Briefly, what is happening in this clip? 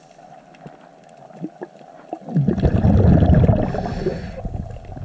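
Underwater.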